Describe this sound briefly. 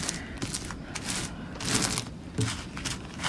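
Small plastic zip-lock bags of diamond-painting crystal drills crinkling in an irregular patter as a hand picks them up and sets them down.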